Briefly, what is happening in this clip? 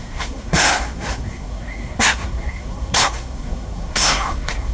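A man breathing hard during burpees.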